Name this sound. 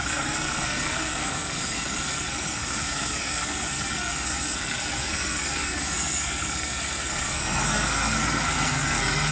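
truck engine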